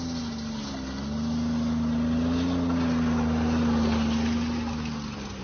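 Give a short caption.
Snowmobile engine approaching from a distance, growing steadily louder as it nears, its pitch wavering with the throttle. It is loudest as it pulls up close.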